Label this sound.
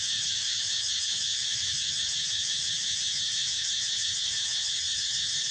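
insects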